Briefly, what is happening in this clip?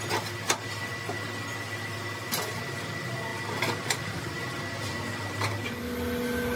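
Crankshaft grinding machine running with a steady motor hum and scattered sharp metallic clicks.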